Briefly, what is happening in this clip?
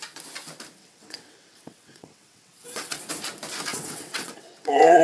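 Siberian Husky puppy shifting about in a wire crate, with scattered clicks and rustles.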